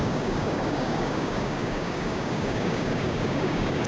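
Steady wind blowing over an outdoor microphone, an even rushing noise with no distinct events.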